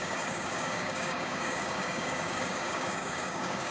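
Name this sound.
gas torch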